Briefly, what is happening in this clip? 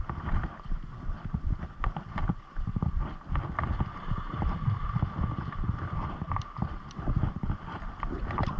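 Wind buffeting the microphone over small waves lapping at a rocky shoreline, with scattered light clicks.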